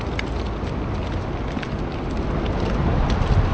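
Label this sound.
water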